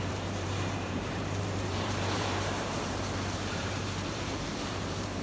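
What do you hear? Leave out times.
Robotic gas-shielded arc welders at work: a steady hiss of the welding arcs over a constant low hum.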